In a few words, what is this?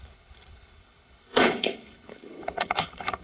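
rifle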